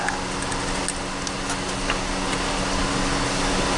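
An engine running steadily, a constant low hum of the kind a motor vehicle makes while idling, with a few faint clicks over it.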